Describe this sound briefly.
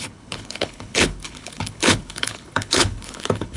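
Hands squeezing, stretching and pulling apart thick slime: a dense run of crackles, pops and soft tearing sounds.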